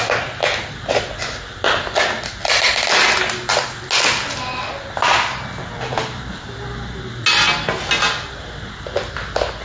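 Kitchen shears cutting through the hard shell of a king crab leg: a string of sharp, irregular cracks and snips, loudest about three seconds in.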